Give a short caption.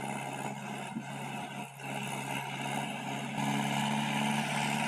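Mahindra 575 DI tractor's diesel engine pulling a heavily loaded trolley, running steadily under load.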